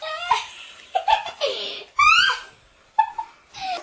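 Children laughing in several short bursts, one rising to a high squeal about two seconds in.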